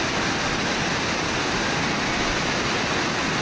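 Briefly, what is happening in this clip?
Steady rush of the Brooks River's fast-flowing water and rapids.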